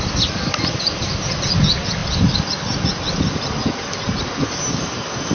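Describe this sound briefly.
Insects chirping in short, rapidly repeated calls over a steady low rumble.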